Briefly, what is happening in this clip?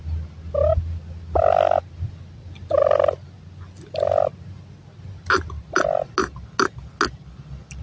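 Grey francolins calling.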